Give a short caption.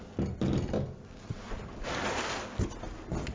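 Brown kraft packing paper rustling and crinkling in several bursts as items are dug out of a cardboard shipping box, with a few light knocks and clicks of things being handled.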